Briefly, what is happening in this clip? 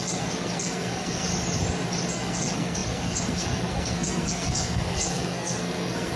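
Forest birdsong from a nature video played through a television's speakers: many short, high chirps over a steady low hum.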